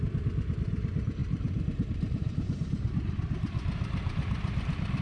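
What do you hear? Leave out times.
1944 John Deere Model L's 1.1-litre two-cylinder petrol engine running steadily with an even, rapid pulse.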